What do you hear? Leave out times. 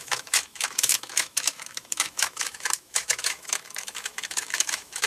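Computer keyboard keys clicking and clattering as a gel cleaning putty is pressed and dabbed across them, in rapid irregular flurries with a few short lulls.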